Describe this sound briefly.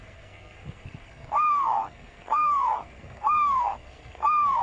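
Zebra dove (perkutut) cooing: a couple of short coos.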